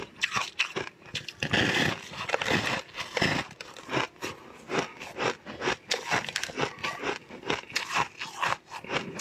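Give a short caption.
Close-up eating sounds: a person biting off and chewing a crunchy purple star-shaped food, a dense run of crackling crunches with several louder bites.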